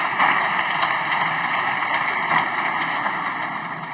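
Applause from the deputies in a parliamentary chamber, steady at first and then dying away near the end.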